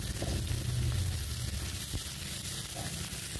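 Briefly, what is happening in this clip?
Fish steaks frying in hot oil in a nonstick pan: a steady sizzle.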